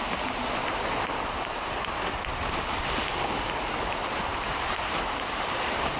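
Steady wind rushing over the microphone and surf washing, with a few light clicks.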